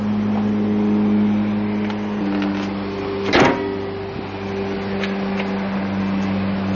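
The hood of a Honda Pilot is closed with a single sharp slam about three and a half seconds in. A steady low hum runs throughout.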